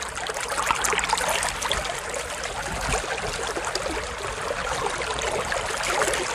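Aquarium water trickling and bubbling steadily, with a fine crackle of small splashes.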